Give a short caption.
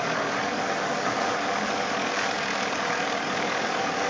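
MD 500 helicopter hovering close by with a tree saw slung beneath it: a steady engine and rotor drone.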